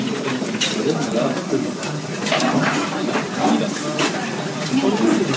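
Busy sushi-restaurant ambience: an indistinct hubbub of many voices, with a few sharp clinks now and then.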